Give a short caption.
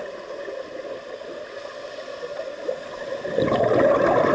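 Scuba diver breathing through a regulator underwater.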